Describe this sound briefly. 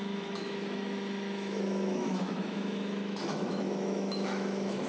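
CNC hydraulic press brake bending long steel sheet: the machine's pump motor hums steadily, with sharp metallic clanks as the sheet is handled and bent.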